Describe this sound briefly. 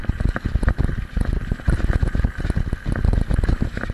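Mountain bike rolling over a gravel road: a rough, continuous rumble of the tyres on the stones, broken by frequent knocks and rattles as the bike jolts over bumps.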